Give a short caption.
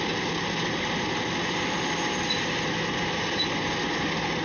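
Sit Charoen Kan Chang tracked rice combine harvester running steadily while cutting and threshing rice. Its engine and threshing machinery make a continuous loud hum with a thin, steady high whine above it.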